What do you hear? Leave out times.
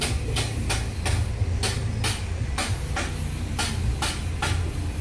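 A machine running.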